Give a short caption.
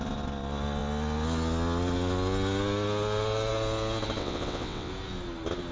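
Yamaha F1Z-R's 110 cc single-cylinder two-stroke engine revving up and dropping back again and again as the motorcycle is ridden through corners. The pitch climbs and falls several times.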